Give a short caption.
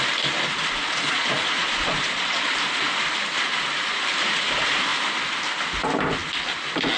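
Clicks and knocks of a DWT angle grinder's housing and parts being handled and fitted together by hand during reassembly after a brush change, the grinder not running.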